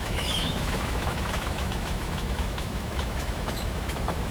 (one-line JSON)
{"title": "Kinmen County, Taiwan - Next to bamboo", "date": "2014-11-04 16:18:00", "description": "Birds singing, Wind, Next to bamboo\nZoom H2n MS+XY", "latitude": "24.44", "longitude": "118.43", "altitude": "27", "timezone": "Asia/Taipei"}